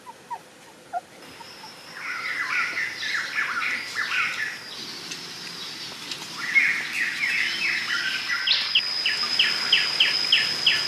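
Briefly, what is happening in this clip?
Puppies whimpering.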